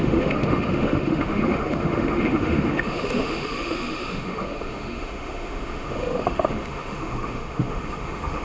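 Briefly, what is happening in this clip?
Underwater audio picked up through a GoPro's dive housing: a scuba diver's regulator breathing.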